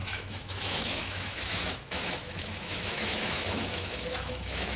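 A Rottweiler chewing a hard, crunchy treat stick, mixed with the crinkling rustle of a plastic bag of treats, in a steady irregular crackle.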